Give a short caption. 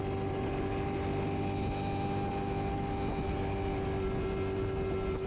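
Small boat's engine running steadily at a constant speed, a loud even drone.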